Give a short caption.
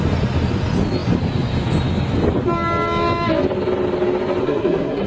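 A heavy machine's engine running with a dense low rumble.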